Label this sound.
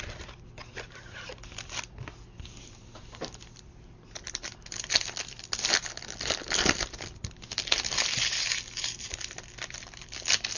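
card pack wrapper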